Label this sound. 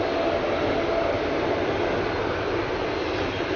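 jet airliner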